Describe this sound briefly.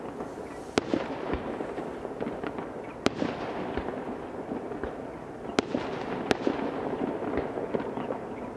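Aerial fireworks display.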